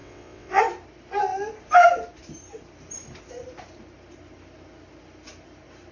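A dog barking three times in quick succession about half a second in, followed by a few softer, shorter sounds. A steady low hum runs underneath.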